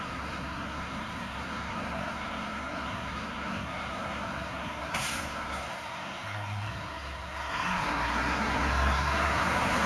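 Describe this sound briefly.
Freightliner recycling truck's diesel engine idling steadily.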